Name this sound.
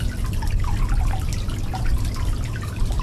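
kitchen handling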